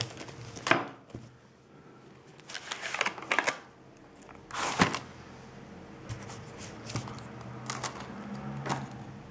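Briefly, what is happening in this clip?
Hands unboxing a cardboard retail box.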